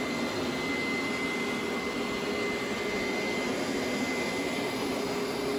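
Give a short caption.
Hoover SteamVac Dual V upright carpet cleaner running steadily as it is moved over a rug, its motor giving a steady high whine over a loud rushing noise.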